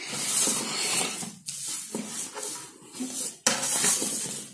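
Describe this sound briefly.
Graphite pencil strokes scratching on drawing paper: irregular bursts of light scratching as the drawing is shaded.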